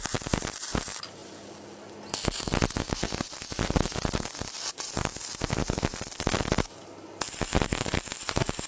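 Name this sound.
arc welder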